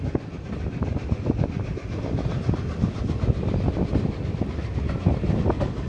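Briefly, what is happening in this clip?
Steam train heard from an open carriage window while riding behind the locomotive: a steady clickety-clack of carriage wheels over rail joints, mixed with rapid beats and rumble from the working locomotive ahead.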